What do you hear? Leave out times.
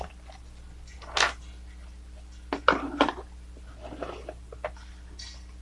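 Handling noise as a plastic bottle battery and a multimeter are moved and set down on a table.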